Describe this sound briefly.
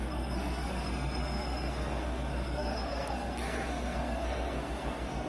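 Passenger train coaches rolling slowly out of the platform: a steady low rumble of running gear, with faint high wheel squeals on and off.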